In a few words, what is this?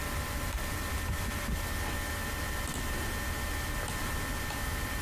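computer mouse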